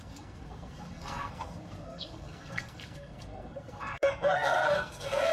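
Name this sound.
rooster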